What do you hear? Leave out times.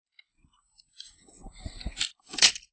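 Wooden chicken-coop doors being pushed shut and latched by hand: a rustling scrape.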